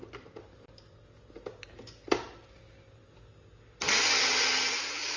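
A few clicks and knocks, the loudest about two seconds in, then a blender starts about three and a half seconds in and runs loudly, mixing frozen pineapple, frozen strawberries, yogurt and ice cubes.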